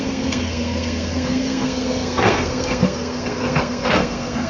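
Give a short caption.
Hyundai crawler excavator's engine running steadily under load as it digs, with a few sharp knocks and scrapes of the bucket against rock and soil.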